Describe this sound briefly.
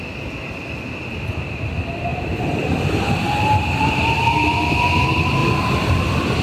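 Electric commuter train pulling out of a station and picking up speed.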